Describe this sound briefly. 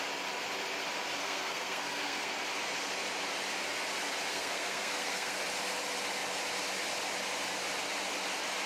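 Skid-steer loader's engine running steadily at a constant pitch while the loader carries a tree in its grapple.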